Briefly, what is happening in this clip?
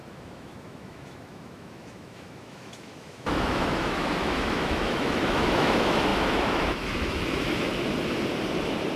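Ocean surf washing onto a sandy beach with wind, picked up by an on-camera Rode shotgun microphone with a furry windshield.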